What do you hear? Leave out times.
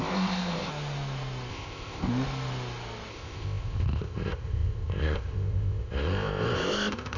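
Citroën DS3 Racing's turbocharged four-cylinder petrol engine revved repeatedly while the car stands still, heard close to its twin tailpipes, the pitch climbing and dropping back with each blip.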